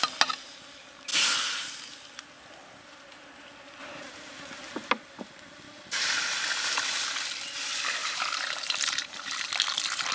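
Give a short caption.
A metal ladle stirring pork ribs in a steel wok, in three short scraping bursts.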